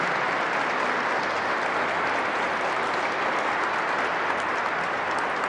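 Congregation applauding in a large church, a sustained round of clapping that tapers off slightly near the end.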